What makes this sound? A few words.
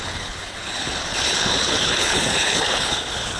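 RC car motor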